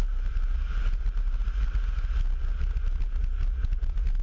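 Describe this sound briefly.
Four-wheel drive's engine and drivetrain rumbling steadily as it fords a river and drives up onto a dirt track, heard through a camera mounted on the vehicle.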